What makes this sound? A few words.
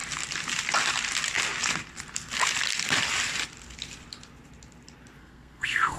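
bubble wrap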